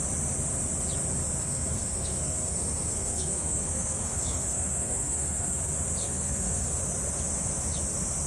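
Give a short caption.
A steady high-pitched insect chorus, with short falling chirps now and then, over the low, even drone of a large cargo ship's diesel engine passing by.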